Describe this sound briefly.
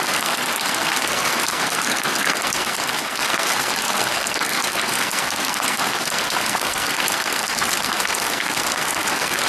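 Heavy rain falling steadily: an even hiss dotted with many sharp, separate drop ticks.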